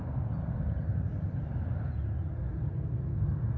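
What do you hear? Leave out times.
Jet engine noise from a Boeing 737-800's CFM56-7B engines at approach power on final approach. It is a steady low rumble that grows gradually louder as the airliner comes nearer.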